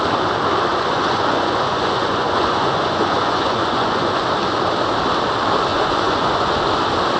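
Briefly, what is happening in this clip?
Small mountain stream rushing steadily over rocks, a continuous even water noise.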